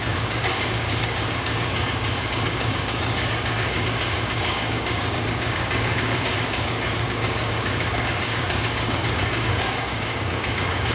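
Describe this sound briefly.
Speed bag being punched in a fast, unbroken rhythm, rattling against its rebound platform like a machine gun.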